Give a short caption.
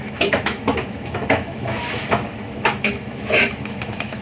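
Baking powder being shaken and tapped out of an open metal tin into a bowl of flour.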